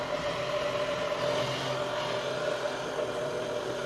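Immersion blender running steadily with an even motor whine, its blade churning and puréeing thick vegetable soup in a pot.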